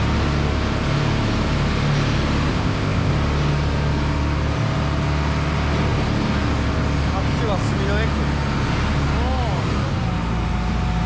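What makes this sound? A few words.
boat engine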